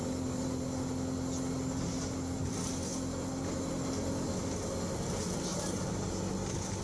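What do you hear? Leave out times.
Alexander Dennis Enviro200 single-deck bus's diesel engine running hard.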